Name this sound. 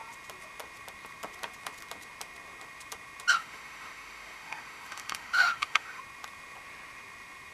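cockatiel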